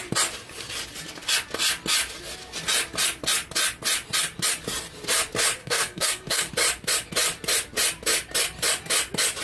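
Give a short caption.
Hand sanding.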